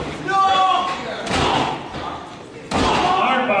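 Two hard impacts of wrestlers' strikes in the ring, about a second and a half apart, each sudden and echoing in the hall, amid shouting voices.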